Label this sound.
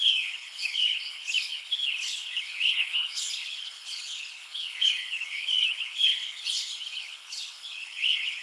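bird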